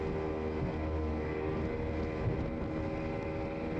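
Speedboat engine running steadily under way, with the rush of water along the hull.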